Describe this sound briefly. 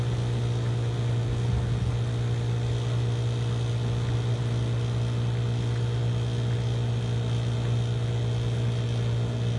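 1961 Evinrude Fisherman 5.5 hp two-stroke outboard motor running steadily under way, pushing the boat at an even speed, with the churn of its wake.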